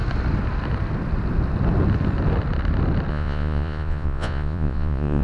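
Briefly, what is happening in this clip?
Steady low road rumble of a moving car heard from inside the cabin, tyres and engine running at road speed, with buffeting noise on the microphone.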